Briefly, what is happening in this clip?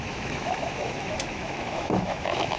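Sheepshead frying in oil in a pan, a steady sizzle.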